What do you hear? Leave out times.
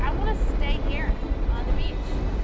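Wind buffeting the microphone with a steady low rumble, with a few short high-pitched calls that rise and fall in pitch over the top.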